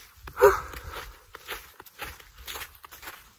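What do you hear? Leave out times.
A hiker's footsteps walking on a snowy trail, a steady run of short steps.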